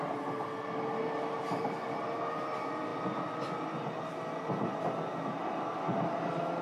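Running sound inside the motor car of a JR East E233 series electric commuter train travelling at a steady speed: a steady motor and gear whine over wheel rumble on the rails, with a few faint clicks from the track.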